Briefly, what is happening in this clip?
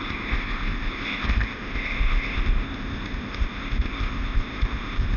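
Mountain bike riding fast over a muddy dirt road: a continuous low rumble of tyres and wind buffeting the action camera's microphone, with frequent small knocks and jolts from bumps in the track.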